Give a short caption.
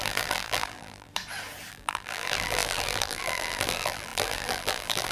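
Brick-built remote-controlled bulldozer's electric L-motors whining under strain while its tracks clatter and click over loose plastic bricks.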